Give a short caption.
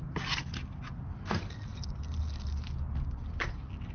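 Plastic bag crinkling and rustling, with foam packing and cardboard rubbing, as a new motor is pulled out of its packaging; a few sharp knocks are scattered through.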